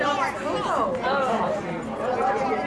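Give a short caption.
Many voices chattering at once, overlapping so that no single speaker stands out.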